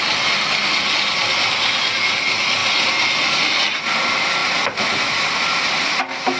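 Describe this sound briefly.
Large vertical band saw ripping a wooden beam lengthwise as it is pushed by hand through the blade, giving a steady sawing noise.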